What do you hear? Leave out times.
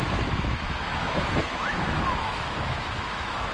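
Traffic on a city street.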